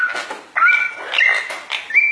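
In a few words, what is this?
songbird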